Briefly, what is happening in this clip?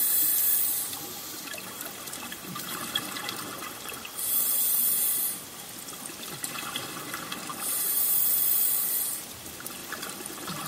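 A scuba diver breathing underwater through a regulator.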